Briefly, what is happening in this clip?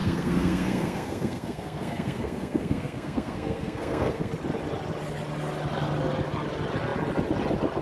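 Police helicopter flying overhead, the rapid beat of its rotor steady throughout.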